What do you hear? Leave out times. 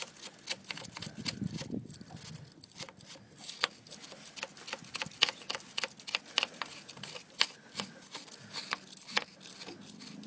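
Scraping and picking at rusty grinding debris in a hole in a boat engine's exhaust manifold with a hand tool: a continuous run of irregular clicks and scrapes.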